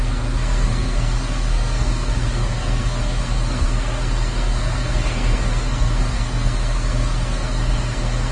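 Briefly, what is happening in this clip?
Steady low hum of a background ambient noise track, unchanging throughout.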